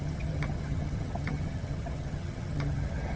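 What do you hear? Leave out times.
A steady low hum of room and recording noise.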